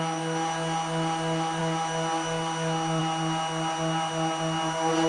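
Corded random orbital sander running steadily while sanding Bondo body filler on a car hood: an even motor hum with a faint high whine above it.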